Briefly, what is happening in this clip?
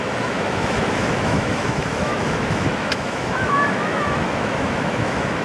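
Small ocean waves breaking and surf washing up the beach, a steady rush, with wind buffeting the microphone.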